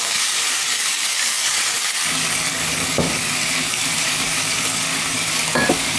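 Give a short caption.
Korean-BBQ-marinated beef short ribs sizzling in a hot cast-iron skillet.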